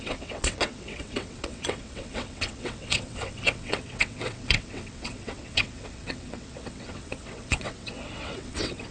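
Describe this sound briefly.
A man chewing a mouthful of braised sardines close to the microphone.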